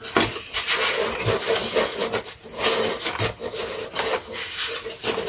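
Balsa wood sheet rubbing and scraping against the balsa fuselage as it is handled and pressed into place. A faint, continuous scratchy rasp made of many short strokes.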